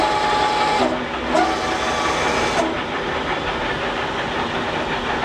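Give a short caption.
Bridgeport EZ Path CNC flat-bed lathe running, with a steady hiss.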